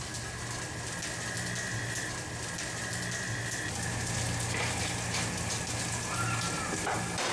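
Potato cubes sizzling and crackling in hot oil in a frying pan, over a low steady hum. A few sharper knocks come about four and a half and six and a half seconds in.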